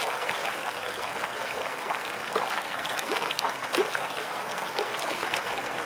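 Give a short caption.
Steady running water with small gurgles and bubbling ticks, like a babbling stream.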